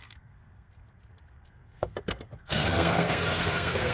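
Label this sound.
electric ratchet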